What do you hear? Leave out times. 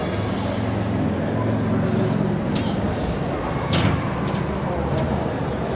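Ambience of a busy indoor hall.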